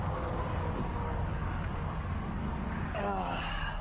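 Steady vehicle and road traffic noise, with a brief vocal sound near the end.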